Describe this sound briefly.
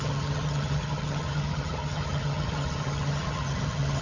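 Kubota DC-150X rice combine harvester's diesel engine running steadily at a constant drone, with the machine working as its unloading auger discharges grain into sacks.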